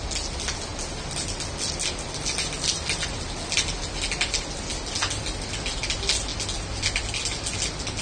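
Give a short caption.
Steady rain falling on leaves and a wet concrete rooftop terrace, with many separate drop hits close by.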